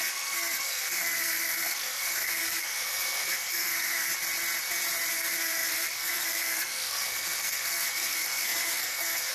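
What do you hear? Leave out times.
Handheld angle grinder running, its disc grinding a steel rebar rod to shape it into a drill bit: a steady high whine over a grinding hiss, the pitch dipping slightly as the disc is pressed into the metal.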